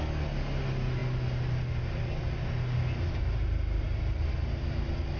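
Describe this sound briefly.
ATV engine running at road speed with wind and tyre noise, its hum easing off and picking up again as the speed changes.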